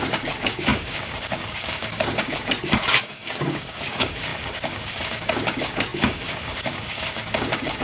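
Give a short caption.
Messy, wet eating noises of pizza being mashed against a face and chewed: a dense, continuous run of rapid smacks, squelches and crackles.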